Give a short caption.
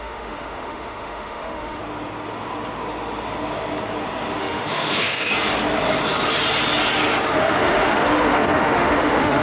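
Trenitalia Minuetto regional train arriving and running past along the platform.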